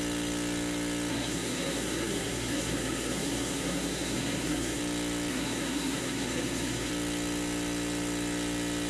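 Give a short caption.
Craftsman air compressor running: its electric motor and pump keep up a loud, steady hum with a strong pitched tone as it fills the tank.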